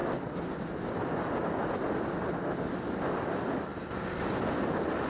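Wind rushing and buffeting over the microphone of a moving Suzuki Smash 115 motorcycle, swelling and easing every second or so, with the bike's small single-cylinder four-stroke engine faint underneath.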